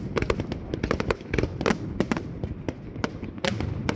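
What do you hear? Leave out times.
Fireworks display with aerial shells bursting in rapid succession.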